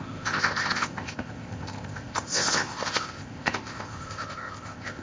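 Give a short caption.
Clear plastic blister pack of a diecast toy car crinkling and crackling in irregular spurts as it is peeled and pried off its cardboard backing card.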